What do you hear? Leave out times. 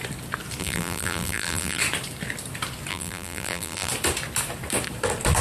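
Toy poodle eating dry kibble from a plastic slow-feeder bowl: irregular small crunches and clicks of the pellets being chewed and nosed around the bowl.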